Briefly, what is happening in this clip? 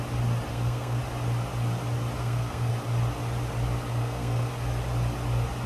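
ILG Model 183 18-inch self-cooled motor fan running at speed.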